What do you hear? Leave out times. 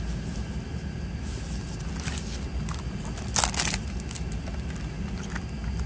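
Plastic shrink wrap being torn and peeled off a CD jewel case, crinkling in a few short bursts.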